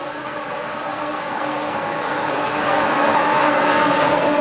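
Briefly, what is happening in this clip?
Motor vehicles running on a road.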